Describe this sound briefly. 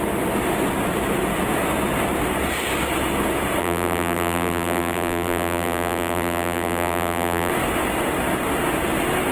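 Diesel locomotives running in a shop yard: a steady, loud engine rumble.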